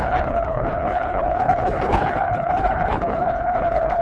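Riding a bicycle: loud wind and rolling noise on a hand-held phone's microphone, with a steady high whine and scattered rattles and clicks throughout.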